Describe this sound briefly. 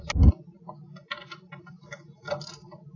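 Socket ratchet clicking as the 12 mm bolt is backed out of the battery hold-down bracket.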